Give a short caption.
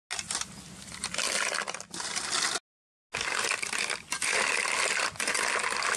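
Chopped chilies and garlic sizzling in oil in a metal wok while a metal spoon scrapes and stirs. After a few abrupt cuts, a wok full of snails in their shells is stirred with the spoon: a loud, dense clatter of shells against the pan.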